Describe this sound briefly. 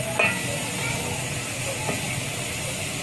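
Beef mince with chopped garlic sizzling as it browns in a metal pot, stirred and scraped with a slotted spatula. The spatula knocks sharply against the pot now and then.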